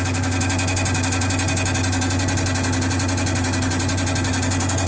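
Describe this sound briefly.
LG automatic top-load washing machine running: a steady electric motor hum from the drive mechanism beneath the tub.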